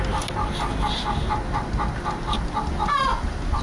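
A bird calling in short notes repeated about four times a second, then a longer falling call near the end, over a low rumble.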